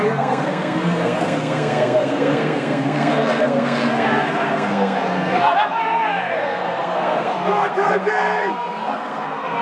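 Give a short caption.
Several banger racing cars running flat out together, their engines revving up and down over each other, with the odd bang of cars colliding.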